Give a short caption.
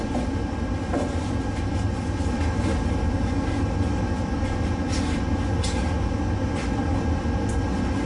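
A steady low machine hum, with a few faint clicks and scrapes as a foam board panel is pushed into place in the base of a table saw.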